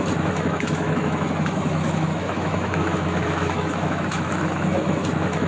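JCB 3DX backhoe loader's diesel engine running steadily, a constant low hum.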